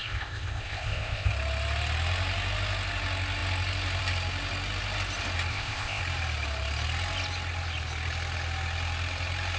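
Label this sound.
tractor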